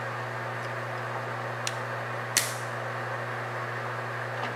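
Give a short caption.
Metal lathe running with a steady hum while turning a cast flywheel.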